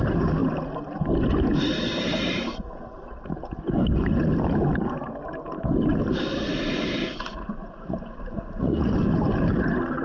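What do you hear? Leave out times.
Scuba diver breathing through a regulator underwater: a short hiss on each inhale.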